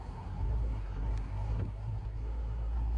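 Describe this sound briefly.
Toyota LandCruiser driving on a sealed road, heard from inside the cab.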